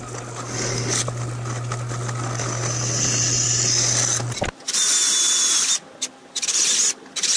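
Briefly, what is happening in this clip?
A bench drill press runs with a steady motor hum while its bit cuts through aluminum angle.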